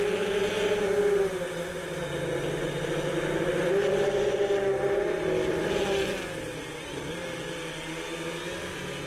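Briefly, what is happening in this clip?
Quadcopter drone's motors and propellers whining close to the onboard camera, the pitch rising and falling as the throttle changes.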